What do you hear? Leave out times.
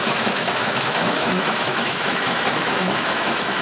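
Paper-flag assembly machine running steadily: a rapid, even mechanical chatter, with a faint thin high tone coming and going.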